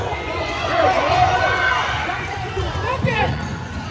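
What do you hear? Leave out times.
Basketball dribbled and bouncing on a hardwood gym floor during play, with indistinct calls and chatter from players and spectators throughout.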